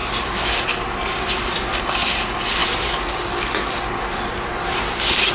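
Cardboard baseball trading cards being flipped and slid against one another in the hands: a few soft papery swishes and rustles, the clearest about two and a half seconds in and near the end.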